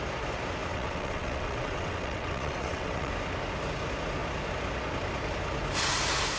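Idling diesel semi-truck engine, a steady low rumble. About five and a half seconds in, a short, loud hiss of air vents from a truck's air brake system.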